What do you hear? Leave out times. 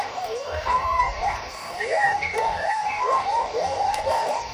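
Gibbons singing: a long run of short, rising hooting notes.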